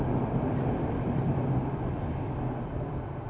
Fisksätra, Nacka, Suède - Passage du train
1 May 2013, ~17:00